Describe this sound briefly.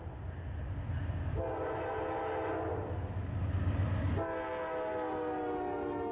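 Norfolk Southern diesel locomotive's multi-chime air horn blowing three long blasts as the train approaches. The third blast drops in pitch as the lead locomotive passes. The low rumble of the diesel locomotives runs underneath.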